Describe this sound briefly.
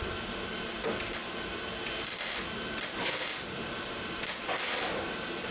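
Wire-feed welder laying a weld bead on a steel 55-gallon drum.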